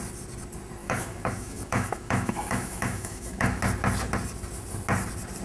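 Chalk writing on a blackboard: a string of faint, irregular short taps and scratches as words are chalked up.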